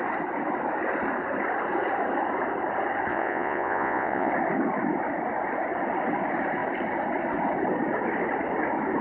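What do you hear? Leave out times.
Steady, loud rushing noise with a low rumble, the wind-and-water soundtrack of a shoreline video played back through a phone noise-reduction filter.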